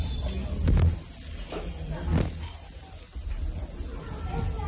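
Night insects calling steadily and faintly in the background, broken by two sharp knocks about one and two and a half seconds in.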